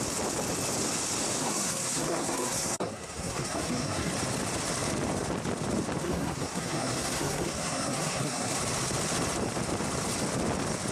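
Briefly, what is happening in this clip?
MV-22B Osprey tiltrotor's turboshaft engines and proprotors running steadily on the ground, a loud continuous rush and whine. The sound changes character abruptly several times, from heavy and low to brighter and thinner.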